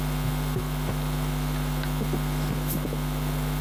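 Steady electrical mains hum in the microphone and sound system, with a few faint scattered clicks.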